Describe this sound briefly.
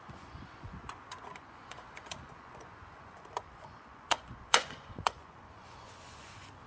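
Socket wrench working the lug nuts on a wheel mounted over a wheel spacer: irregular sharp metallic clicks and clinks, often several in quick succession, some with a brief high ring of steel.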